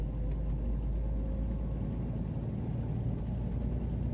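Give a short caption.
Truck engine heard from inside the cab, pulling away and accelerating from a stop.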